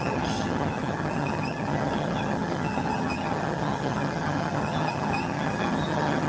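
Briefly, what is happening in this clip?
Freight train of tank wagons rolling past at steady speed, with an even sound of wheels on rail.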